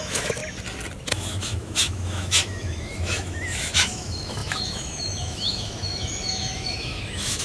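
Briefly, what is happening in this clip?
Outdoor ambience of songbirds chirping and calling throughout.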